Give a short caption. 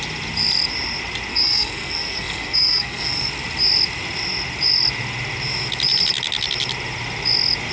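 Chorus of small calling creatures in the bush.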